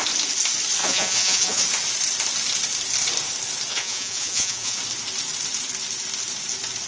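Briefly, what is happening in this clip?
Butter and hash browns of grated potato and onion sizzling steadily in a hot non-stick frying pan, with frequent taps and scrapes of a spatula against the pan as the patties are turned and pressed.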